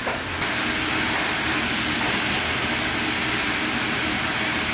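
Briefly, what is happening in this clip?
Sole-finishing sanding machine running steadily, making a continuous rushing noise as a boot's rubber lug sole is ground against its sanding wheel.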